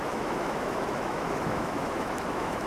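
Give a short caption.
Shallow, rocky river running over and around stones in a riffle: a steady, even rush of flowing water with small splashes and gurgles.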